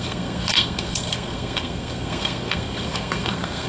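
Paper planner stickers and pages being handled: one sharp paper crackle a little under a second in, then scattered faint light taps and rustles.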